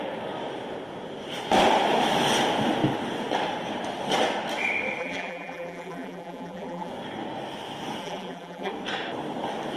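Ice hockey rink game sound: a steady scraping hiss of skates on the ice, with sharp clacks of sticks and puck. A loud bang comes about two seconds in, and smaller knocks follow later.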